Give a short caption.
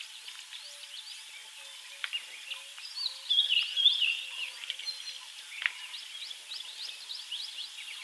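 Birds chirping and calling, many short repeated chirps.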